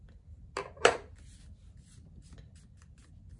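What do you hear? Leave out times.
Light scratching and rubbing of a small metal pick and hand on a paper scratch-off sheet.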